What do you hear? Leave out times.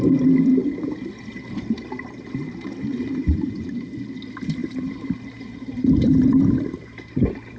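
Pool water heard from underwater: muffled rushing and bubbling from swimmers moving and kicking with fins. It comes in irregular swells.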